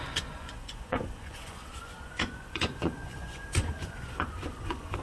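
Screwdriver working the small screws that hold the automatic choke onto a cheap Chinese carburettor: sparse, sharp metal clicks and ticks, about one a second at uneven intervals.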